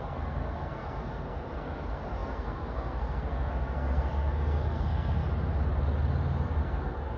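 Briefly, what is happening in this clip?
Steady low rumbling background noise with no distinct events.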